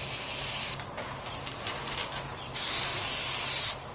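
Airbrush spraying paint onto a lure in two hissing bursts of about a second each, with a gap between them, at lowered air pressure.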